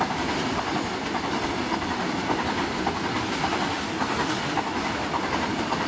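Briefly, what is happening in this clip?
A long rake of BTPN petroleum tank wagons on a freight train rolling past: steel wheels clattering steadily on the rails.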